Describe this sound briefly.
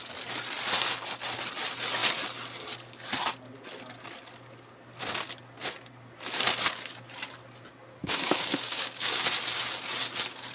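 Plastic packaging crinkling and rustling in irregular bursts as a courier pouch and a clear plastic wrapping bag are handled and pulled open.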